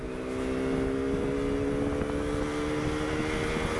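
Sport motorcycle engine pulling steadily under throttle, its pitch rising slowly as the bike gains speed, with wind noise rushing over the helmet microphone.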